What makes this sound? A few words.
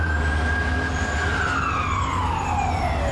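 fire siren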